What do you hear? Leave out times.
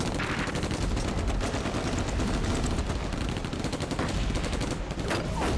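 Sustained automatic machine-gun fire, many rapid shots packed closely together without a break, over a low rumble.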